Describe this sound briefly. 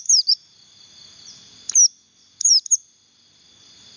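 A white-eye ('pleci buxtoni') giving its loud 'ngalas' calls.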